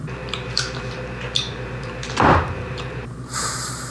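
A few light clicks, then a single loud thump about halfway through. Near the end a plastic grocery bag starts rustling.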